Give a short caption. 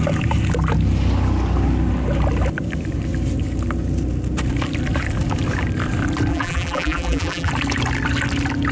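Hands squeezing and crumbling a soaked sand-cement chunk under water in a plastic tub: gritty crackling crumbles mixed with water sloshing and trickling, coming in runs with short lulls.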